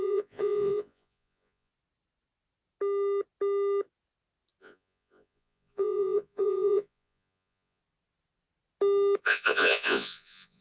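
British-style telephone ringback tone: a steady double ring (two short tones, then a pause) heard four times, once every three seconds. The fourth ring is cut off after its first tone as the call is answered, and a voice and laughter come on near the end.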